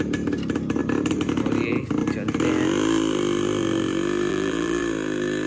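Yamaha RX100's two-stroke single-cylinder engine running with a rapid, crackling beat. About two and a half seconds in it revs up to a steady, higher note as the bike takes up the strain of towing a tractor on a rope.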